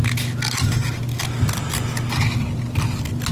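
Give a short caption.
Small scissors snipping through a thin orange craft sheet, a string of short, irregular snips and clicks as a little shape is cut out.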